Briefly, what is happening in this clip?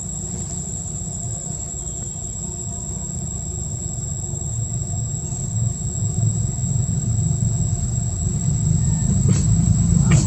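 Steady, high-pitched drone of insects singing in the forest.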